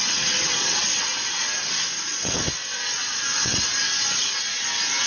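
Woodworking machine cutting timber: a loud, steady high-pitched hiss that sets in suddenly, with three short knocks in the second half.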